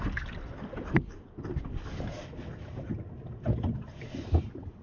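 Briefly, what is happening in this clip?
Wind buffeting the microphone over the sea noise around a small open wooden fishing boat.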